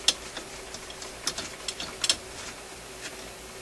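A cloth rubbing and wiping over the metal record-changer mechanism of an RCA Victor 65U, cleaning off old dried grease with alcohol. Small parts click and tick now and then, sharpest about a quarter second in and again around two seconds in, over a faint steady hum.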